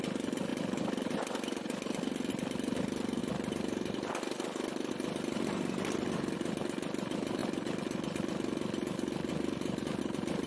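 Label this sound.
model airplane engine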